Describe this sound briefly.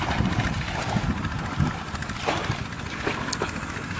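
Plastic buckets scooping and pouring muddy water, an irregular run of splashes and pours, as a shallow ditch is bailed out by hand.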